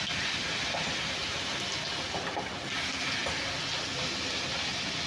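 Bhatura deep-frying in hot oil in a kadhai, puffing up: a faint steady sizzle with scattered small crackles and pops.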